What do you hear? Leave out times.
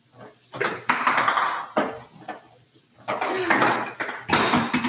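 Dishes and utensils clattering and knocking together, in a few loud spells.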